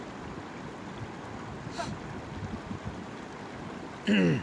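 Shallow rocky river rushing steadily over rapids. Near the end, a short loud call that falls in pitch.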